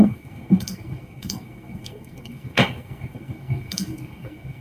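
A few scattered short clicks and light knocks, the loudest just after the start and another nearly three seconds in, with fainter ticks between.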